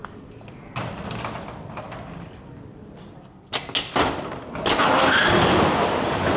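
Roll-up shop shutter being worked: a few sharp clicks a little under four seconds in, then, from about five seconds, a loud running rattle as the shutter is pushed up.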